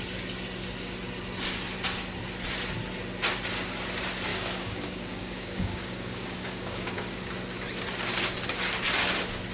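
Steady electrical hum of a microwave oven running, with a few light knocks over it.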